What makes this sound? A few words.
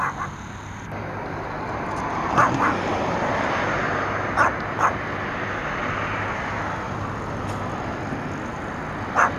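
dog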